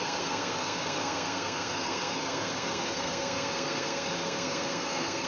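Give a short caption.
Band sawmill blade running and sawing through a large log, a steady rasping hiss with a faint running hum.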